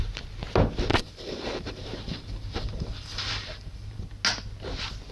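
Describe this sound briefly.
Shortwave static from a Philips DL225 portable radio's speaker: hiss and crackle over a low hum, broken by four sharp pops.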